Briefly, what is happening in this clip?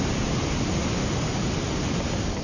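Loud, steady rush of whitewater rapids and water pouring over a dam spillway.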